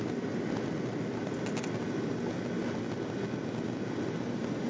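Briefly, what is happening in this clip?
Jet airliner's turbofan engines heard from inside the cabin at takeoff power.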